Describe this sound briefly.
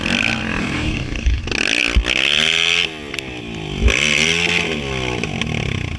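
A few knocks and clatters as a Honda CRF230 dirt bike, a single-cylinder four-stroke, is handled.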